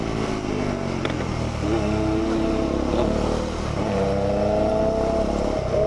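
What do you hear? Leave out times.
A motorcycle engine heard from the rider's own bike, running at road speed over a steady rush of wind. The engine note rises and falls again and again as the rider accelerates, shifts gears and rolls off through traffic.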